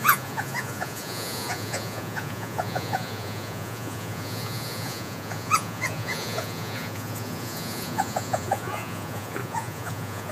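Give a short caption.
Three-and-a-half-week-old Llewellin setter puppies whimpering and yipping.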